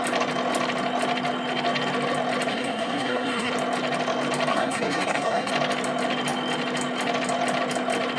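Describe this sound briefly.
HP 7585B pen plotter drawing rows of dots: a steady mechanical chatter of its motors driving the pen carriage and paper, with a rapid run of small pen-down taps over a constant hum.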